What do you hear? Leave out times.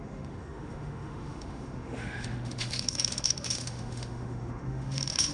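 A steady low hum throughout.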